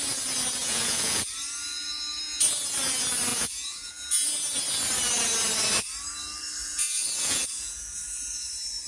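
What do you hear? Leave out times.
Rotary engraving handpiece with a small bur cutting into a titanium knife handle scale, texturing it like broken stone. It runs in many short passes: a high grinding whine whose pitch dips and recovers with each pass, broken by brief pauses.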